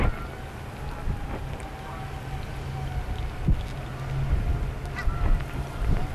Brugmanpad, Culemborg, Netherlands - Train bridge, boats on river
Train over bridge, boat transporting liquid gas, waves. Zoom H2n & 2x hydrophones